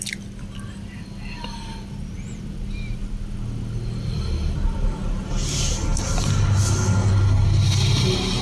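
Industrial lockstitch sewing machine running in a short stitching burst that builds from about four seconds in and stops near the end, sewing the top of a folded fabric strip. A sharp click comes just after the start.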